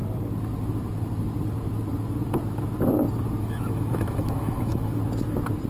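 Handling knocks on a small rigid inflatable boat over a steady low hum: a sharp knock about two and a half seconds in, a short louder thud with a rustle half a second later, then lighter clicks.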